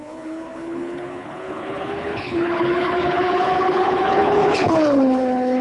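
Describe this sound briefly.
Audi 90 quattro IMSA GTO race car's turbocharged five-cylinder engine running on track: it fades briefly.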